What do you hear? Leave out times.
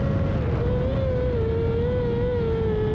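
Micro sprint car's 600cc motorcycle engine running at high revs, heard on board during a dirt-track race. The engine pitch climbs slowly.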